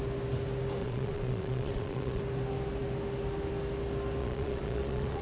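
Steady mechanical hum: a constant mid-pitched tone over a low drone and even hiss.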